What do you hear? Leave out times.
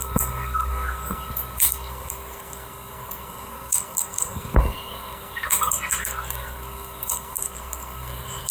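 Male Australian king parrot cracking sunflower seeds in its beak: irregular clusters of sharp clicks and crunches as the husks split.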